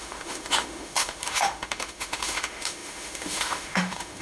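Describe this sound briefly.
A small paperboard retail box handled and worked open by fingers: irregular scrapes, taps and clicks of card against card and skin.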